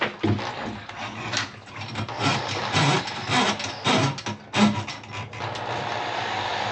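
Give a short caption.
Water sloshing and splashing in a grease-clogged kitchen sink, with irregular knocks and clanks.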